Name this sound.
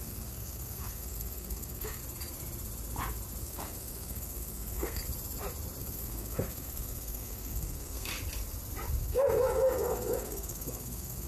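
dog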